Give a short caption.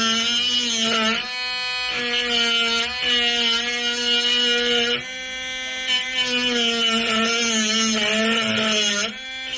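Handheld rotary tool with a small abrasive cut-off wheel running at speed and grinding a notch into a steel screwdriver bit to turn it into a two-prong spanner security bit. Its whine sags in pitch and dips in level again and again as the wheel bears on the metal, with a few brief breaks as it is lifted off.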